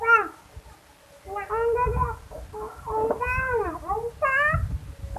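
A child's high-pitched voice making drawn-out, wavering whining cries, several in a row, with a short pause about half a second in.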